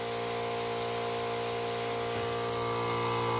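Firman FKS16 electric knapsack sprayer's 12 V diaphragm pump running with a steady hum while spraying water from the wand's nozzle, growing slightly louder about two and a half seconds in. The pump is working normally again on a newly fitted battery.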